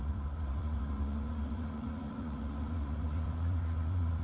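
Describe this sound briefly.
Jet airliner engines heard inside the cabin on the ground: a steady low rumble with an engine whine that rises slowly and evenly in pitch.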